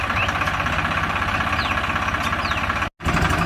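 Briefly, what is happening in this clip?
Diesel engines working hard.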